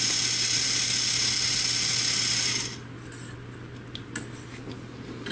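Small brushed DC gear motor from a MAMIBOT robot vacuum running on 14 V from a bench power supply, a steady high-pitched whir with gear noise, with no commutator sparking seen. It cuts off suddenly about two and a half seconds in, and a few light handling clicks follow.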